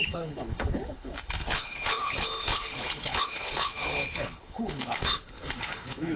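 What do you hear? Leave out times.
A shot-timer beep.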